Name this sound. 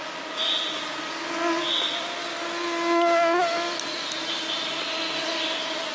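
insect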